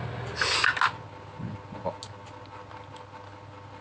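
A short breathy rush, then a single sharp plastic click about a second in, like a makeup compact snapping open. A few faint small clicks follow as the makeup is handled.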